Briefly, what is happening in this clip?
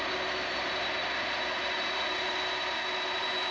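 Boeing 747 freighter's four jet engines running at taxi power as it taxis past: a steady roar with a high, constant whine.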